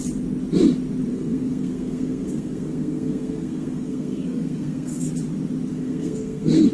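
Hitachi front-loading washer-dryer running after being switched on: a steady low hum, with two short knocks, one about half a second in and one near the end.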